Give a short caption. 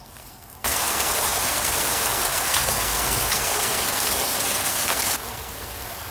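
Bare hands scraping and digging into soil and wet clay, with a few sharp knocks over a steady outdoor hiss.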